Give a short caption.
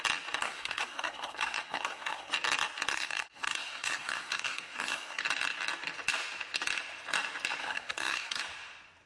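A smooth stone rolling and clattering fast around a carved wooden bowl, driven by a hand crank.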